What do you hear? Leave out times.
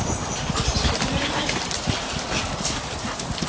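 Zwartbles sheep jostling and feeding at a trough: scattered soft knocks and shuffling of hooves.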